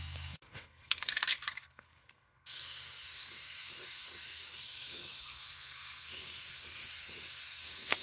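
Aerosol can of Fluid Film undercoating spraying in a steady hiss onto a truck's frame rail. About half a second in, the spray breaks off for roughly two seconds, with a few sharp clicks and then near silence. After that the steady spraying hiss resumes.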